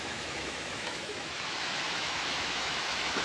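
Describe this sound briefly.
Steady rushing of a mountain creek and waterfall.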